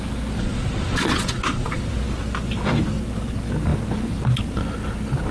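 Water container being handled: a few light clicks and knocks, then a louder knock near the end as the container of fresh rinse water is set down on the table.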